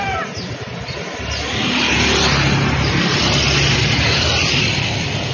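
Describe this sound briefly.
A rooster crows.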